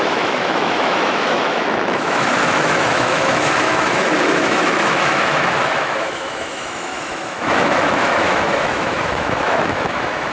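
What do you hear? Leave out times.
Jet engine roar on a carrier flight deck during catapult launches.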